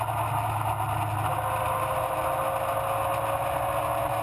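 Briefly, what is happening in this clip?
Mallock Mk8B racing car's engine running continuously, its pitch gliding slowly up and down as the revs change.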